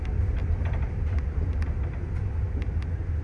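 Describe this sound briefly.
Transmac city bus interior on the move: steady engine and road rumble under a constant hum.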